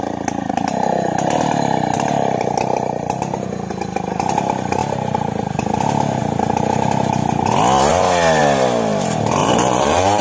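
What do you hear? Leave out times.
Two-stroke chainsaw cutting into the trunk of a large mahogany tree at high revs. Its engine pitch sags and picks up again several times as the bar works through the cut.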